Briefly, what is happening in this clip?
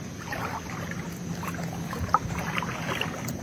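Water sloshing and splashing as a person wades through a canal, pulling a surfboard.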